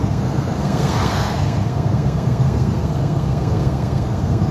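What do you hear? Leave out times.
Steady engine and tyre noise of a road vehicle driving along, heard from inside its cab, with a low drone.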